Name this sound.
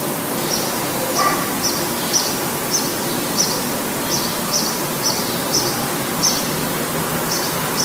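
ambient noise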